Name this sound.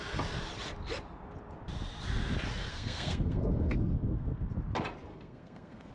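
drill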